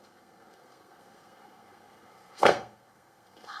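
Cardboard lid of a Google Nest Mini box being slid off: one quick loud swish about two and a half seconds in, then a softer brush of cardboard near the end.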